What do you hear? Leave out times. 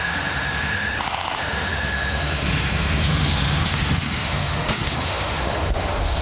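Armoured vehicle engines running, one revving up, with rapid blank gunfire from machine guns and rifles.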